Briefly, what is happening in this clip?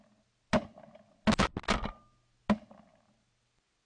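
Shotgun blasts in quick succession.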